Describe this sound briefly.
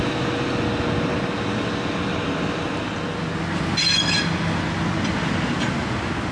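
Railway sounds around an Alstom H3 hybrid locomotive.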